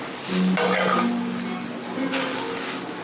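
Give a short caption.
Slotted metal spatula scraping and clacking against a nonstick frying pan as a pancake is pressed flat, with irregular sharp knocks over the sizzle of the pancake frying.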